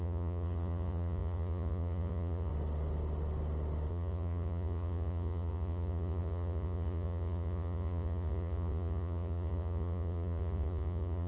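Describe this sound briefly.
Cessna 172's piston engine and propeller droning steadily in level cruise flight, a loud, deep, unchanging hum.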